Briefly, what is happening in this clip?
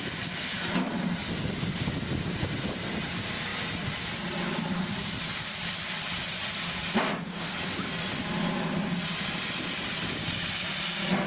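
South African Railways Class 15CA steam locomotive starting a heavy train up a grade.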